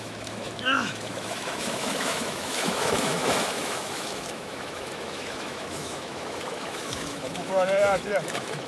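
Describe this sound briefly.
Water splashing as a person swims and crawls through a shallow river, over the steady rush of the current.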